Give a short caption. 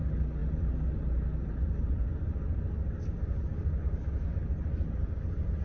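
Inside the cab of a Volvo truck under way: a steady low diesel engine drone with road noise.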